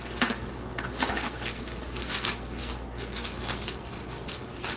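Plastic cling wrap crinkling in a few short rustles as a portion of sticky rice is wrapped and pressed into a ball by hand.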